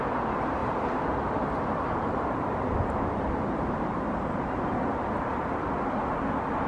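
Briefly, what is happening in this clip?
Steady outdoor rushing noise with no distinct events, even in level throughout.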